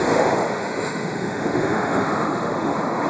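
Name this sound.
ocean waves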